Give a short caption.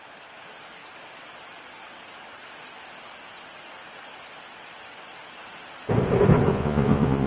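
Steady rain hissing throughout.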